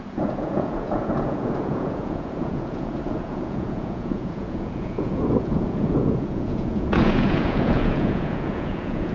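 Thunder: a long rolling rumble that starts about half a second in, then a louder, sharper crack about seven seconds in that rolls away slowly.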